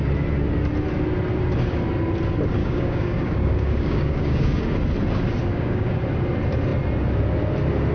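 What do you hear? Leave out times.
Scania L94UB single-decker bus heard from inside the saloon while under way: its rear-mounted diesel engine and ZF automatic gearbox running steadily, with road noise.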